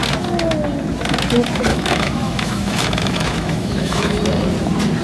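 Folding pull wagon rolling over a hard floor, with scattered light clicks and rattles over a steady low hum.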